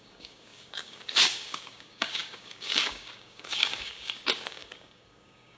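A paper envelope crinkling and tearing as it is opened, in about five short rips over roughly three seconds.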